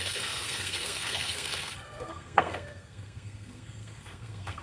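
Water running from an outdoor wall tap into a wok, cut off sharply about two seconds in. Then a sharp clatter of dishes being handled, and a lighter knock near the end.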